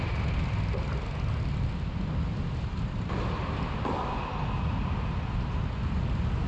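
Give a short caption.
Tennis rally.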